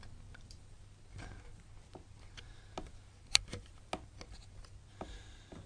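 Scattered small clicks and taps as hands handle mountain-bike parts at the fork and brake hose, with the sharpest click about three seconds in.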